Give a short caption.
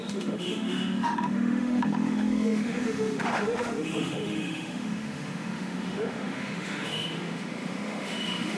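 Street traffic rumbling, with short vehicle horn toots now and then and background voices.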